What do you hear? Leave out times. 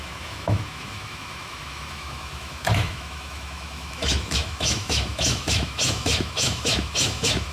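A corpuls cpr mechanical chest compression device being fitted on a manikin.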